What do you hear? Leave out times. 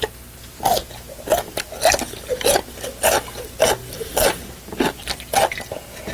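A person eating close to the microphone.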